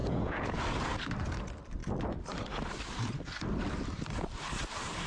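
Skis running on packed snow with wind rushing over the microphone. About halfway through, the skis slide onto a rusted steel tube feature, scraping and clicking against the metal, with a brief high squeal.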